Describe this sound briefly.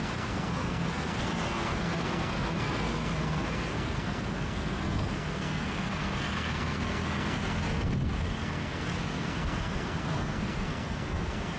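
Steady jet engine noise: a business jet taxiing close by and an airliner landing on the runway behind it.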